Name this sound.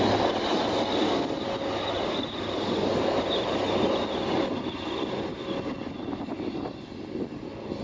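helicopter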